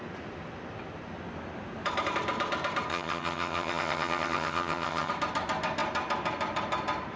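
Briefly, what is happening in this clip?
Hydraulic breaker on a Caterpillar 420E backhoe loader hammering street pavement.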